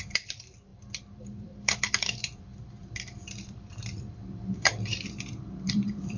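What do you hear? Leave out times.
A bar of soap scored into small cubes being scraped and crumbled apart with a carving tool, the cubes and shavings breaking off in repeated crisp crackling crunches in short bursts.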